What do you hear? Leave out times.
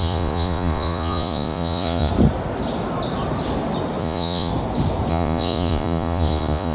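City ambience.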